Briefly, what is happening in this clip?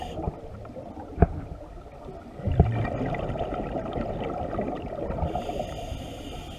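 A scuba diver breathing through a regulator underwater.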